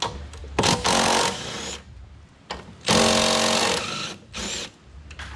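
Cordless impact driver hammering as it undoes the nuts on top of a front strut, in two runs of about a second each, one about a second in and one about three seconds in, with small clicks of the socket between.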